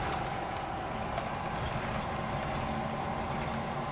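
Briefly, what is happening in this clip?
Scania OmniLink CL94UB city bus heard from inside the passenger cabin as it pulls away and gathers speed.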